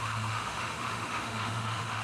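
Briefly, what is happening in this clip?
Model trains running on the layout's track.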